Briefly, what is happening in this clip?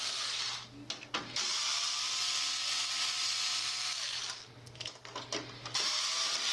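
Cordless electric screwdriver running as it backs out the display module's mounting screws, in four stretches with short pauses. In each pause there are a few clicks, and the motor's whine rises briefly each time it starts again.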